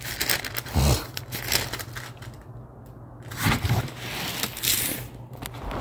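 Bible pages being turned and leafed through, rustling on and off, with a couple of soft bumps as the book is handled.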